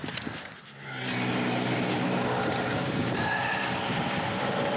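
A motor vehicle's engine comes up loud from about a second in and keeps running steadily close by, with an even engine hum.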